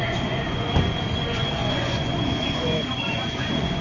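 Fire apparatus running at a fire scene: a steady engine rumble with a thin, steady high whine. Faint voices can be heard in the distance.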